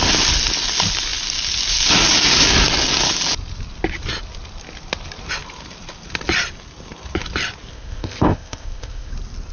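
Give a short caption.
Octopus tentacles sizzling on a very hot portable grill, being charred while basted with oil and vinegar.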